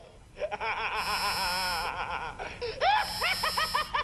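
Maniacal Joker-style cackle: a long wavering laugh that breaks about two and a half seconds in into a fast run of short 'ha-ha-ha' bursts, about four a second.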